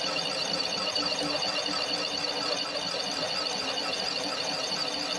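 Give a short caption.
Homemade circle cutter in a drill press cutting a circular groove into a metal plate: a loud, steady metallic squeal made of many ringing tones.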